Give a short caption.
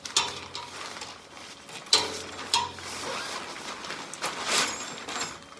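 Tent poles and fabric being handled while a dome tent is pitched: irregular clicks and knocks from the poles.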